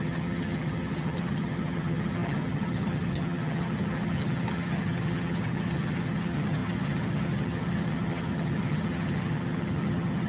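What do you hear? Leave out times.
Oil well pumpjack running, its drive motor giving a steady, unbroken low hum.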